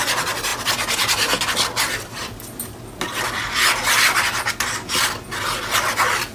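Liquid glue bottle's nozzle tip scraping along the edges of a patterned paper panel, a run of uneven scratchy strokes as the glue is laid down.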